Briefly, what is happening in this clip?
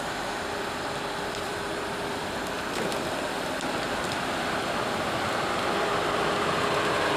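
Heavy logging machines working: the diesel engines of a John Deere rubber-tyred skidder and a Tigercat log loader, with a steady whine.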